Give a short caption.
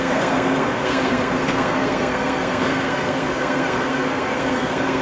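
Peddinghaus TDK 1000/3G three-spindle beam drill line running: a steady mechanical hum and whine with constant tones.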